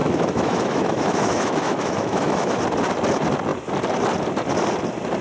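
Wind rushing past the microphone at the open window of a moving Japanese-built old passenger coach, over the steady running noise of its wheels on the rails.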